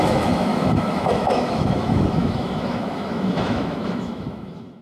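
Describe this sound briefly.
Freight-train container flat wagons rolling past on steel rails, loud and continuous with a few knocks.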